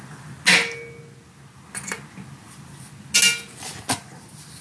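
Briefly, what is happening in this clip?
Metal clicks and clinks as exhaust springs are stretched with a spring-puller tool and hooked onto the tabs of a motorcycle exhaust header collector.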